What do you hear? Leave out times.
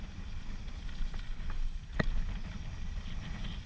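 Mountain bike descending a dirt and gravel trail: wind buffeting the handlebar-mounted camera's microphone as a heavy, steady rumble, with tyres running over the dirt and scattered sharp rattles and knocks from the bike over bumps.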